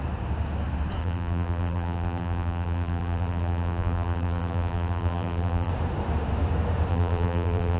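Steady low rumble of outdoor background noise, with no distinct knocks or impacts.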